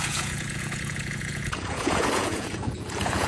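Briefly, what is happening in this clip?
Shallow water splashing and trickling.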